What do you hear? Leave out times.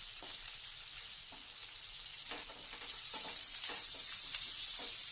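Stuffed bitter gourd halves sizzling in mustard oil in a kadai, with occasional light clicks of a wooden spatula turning the pieces over.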